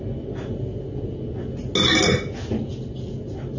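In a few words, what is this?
fork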